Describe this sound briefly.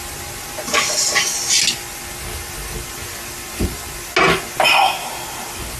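Handling noise from a camera being picked up and moved: a few scattered knocks and rustles.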